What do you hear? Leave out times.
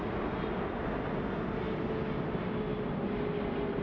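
Jet engine noise of a Boeing 777F on final approach, its GE90 turbofans giving a steady rush.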